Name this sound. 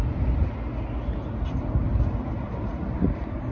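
wind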